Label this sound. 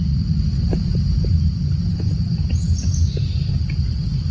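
kingfisher chick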